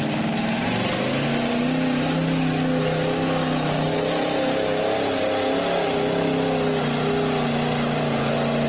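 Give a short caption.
Mud-bogging 4x4 truck's engine revved hard as it plows through a mud pit.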